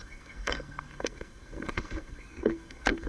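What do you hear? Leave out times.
Footsteps crunching over dry grass, twigs and leaf litter, an irregular run of sharp crackles and scuffs, a few of them louder.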